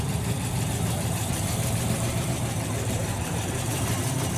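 A car engine idling steadily, with a low, even note that does not rise or fall.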